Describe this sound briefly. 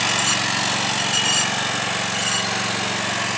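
Small tractor engine running steadily under load as it pulls a moldboard plow through garden soil.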